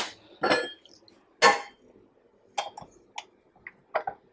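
Stand mixer attachment being handled: a few sharp clinks and knocks, then a run of lighter clicks and ticks as a flat beater is worked onto the shaft of a KitchenAid mixer.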